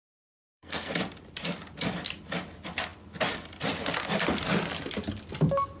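A cat digging in a litter box of small-grain cat litter. Quick, irregular scratching and rattling of the granules starts about half a second in and goes on for several seconds.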